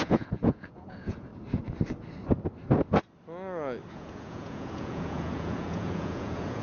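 Handling knocks and rustling on the microphone for about three seconds, a short vocal sound, then a steady rushing noise of road traffic until a knock near the end.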